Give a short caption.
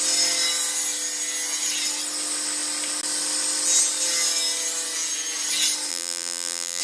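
Table saw running with a steady motor hum while its circular blade rips a series of wooden boards fed along the fence. Each cut brings a harsh, high sawing noise over the hum, swelling and easing many times.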